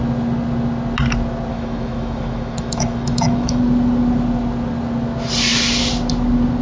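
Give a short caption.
Computer keyboard and mouse clicks.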